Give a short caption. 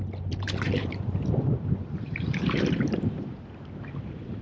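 Water sloshing and splashing against the side of a kayak, in three or four short bursts, as a hooked bonito thrashes at the surface beside the hull.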